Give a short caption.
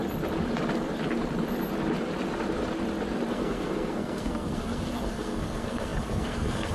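Electric mountain bike rolling along a rough dirt trail: a steady wash of tyre noise with scattered clicks and knocks from the bike rattling over the ground, a low steady hum underneath, and some wind on the microphone.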